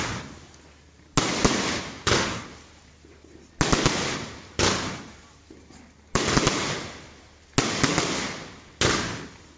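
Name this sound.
fireworks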